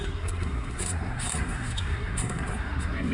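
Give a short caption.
Steady low background rumble with a few faint, short clicks and ticks.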